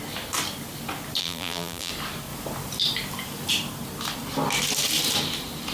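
Crunching and chewing of flaky, crisp phyllo pastry of a homemade cheese pie (tiropita): several short crackles, then a denser run of crunching about four and a half seconds in.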